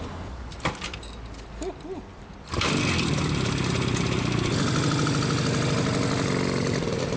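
IZh Jupiter-5 motorcycle's two-stroke twin-cylinder engine starting: it catches suddenly about a third of the way in and then runs steadily as the bike moves off.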